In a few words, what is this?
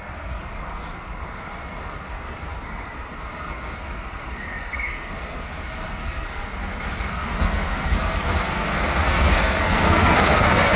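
train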